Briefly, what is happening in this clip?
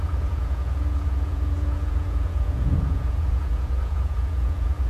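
A steady low background rumble.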